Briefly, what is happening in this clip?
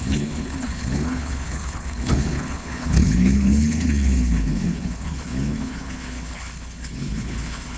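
Maruti Gypsy engine revving again and again as it works through a muddy off-road climb.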